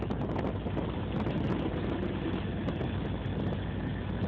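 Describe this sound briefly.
Wind rushing over the microphone over the steady rumble of a moving freight train, heard from aboard its locomotive.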